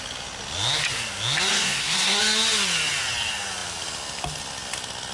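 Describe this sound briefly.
Two-stroke chainsaw idling steadily.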